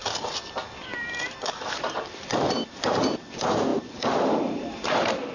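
Meat cleaver chopping through lamb ribs on a wooden chopping block: a string of sharp chops, the heaviest in the second half. A short cat meow just over half a second in.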